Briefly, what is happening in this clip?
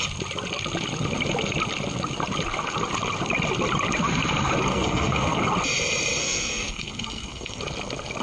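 Scuba diver breathing through a regulator underwater.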